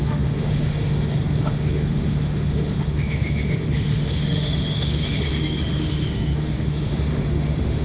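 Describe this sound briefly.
Outdoor ambience: a steady low hum under a constant high-pitched whine, with scattered short calls of birds, among them clucking fowl.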